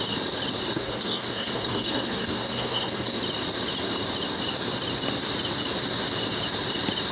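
Insects calling: a steady high-pitched trill with an even pulsing chirp about five times a second.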